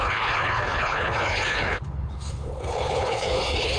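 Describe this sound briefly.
Great Stuff expanding foam sputtering and hissing out of its aerosol can through the straw applicator as it is squirted into a hollow rocker panel.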